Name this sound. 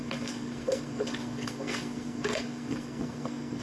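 spatula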